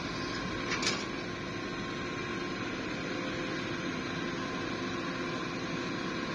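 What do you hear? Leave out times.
Hitachi hydraulic excavator's diesel engine running steadily as it digs and swings loads of soil, with a few sharp knocks.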